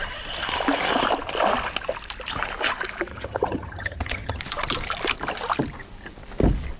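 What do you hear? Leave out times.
Water splashing and sloshing around a kayak, with scattered knocks and thumps against the boat, while a hooked largemouth bass fights at the side.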